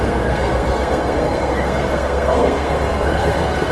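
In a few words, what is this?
passenger train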